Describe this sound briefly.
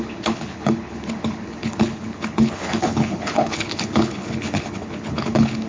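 Sticky slime with shaving cream being kneaded and pressed by hand on a tabletop, making irregular small wet clicks and pops.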